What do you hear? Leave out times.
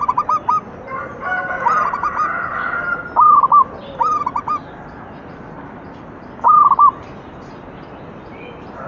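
Zebra dove (perkutut) singing.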